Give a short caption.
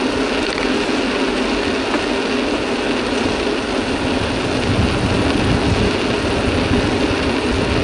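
Steady riding noise of a mountain bike on asphalt, picked up by a camera mounted on the bike: tyres and drivetrain running with a mechanical rattle.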